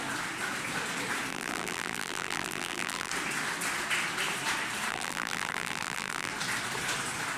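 Crowd applauding steadily, a dense even patter of many hands clapping.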